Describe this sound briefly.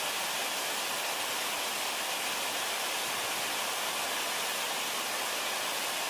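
Waterfall plunging into a plunge pool: a steady, even rush of falling water that never changes in loudness.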